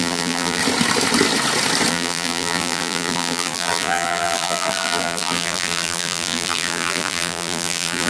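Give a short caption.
A rooster crowing several times.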